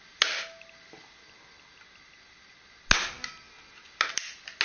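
Webley Nemesis single-stroke pneumatic air pistol being worked: a sharp metallic clack with a brief ring about half a second in, then a loud sharp crack of the pistol discharging past halfway, followed by a quick run of clicks and clacks as the cocking lever is swung open again.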